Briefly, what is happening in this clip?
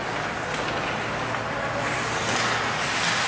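Rink noise during ice hockey play.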